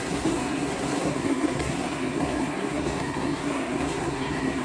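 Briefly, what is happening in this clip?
A steady machine hum with a constant low drone and a faint hiss throughout, from a running appliance or fan.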